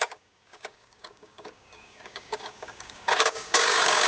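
A few metal clinks of tools against a rusty frame, then about three seconds in a cordless impact driver hammers on a rusted frame bolt, first in a short burst, then in a longer run that carries on near the end.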